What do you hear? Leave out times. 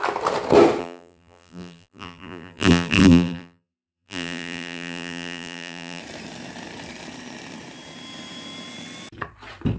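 Frozen banana pieces and frozen strawberries tipped into a plastic food-chopper bowl, clattering and knocking against the plastic in a run of small hits.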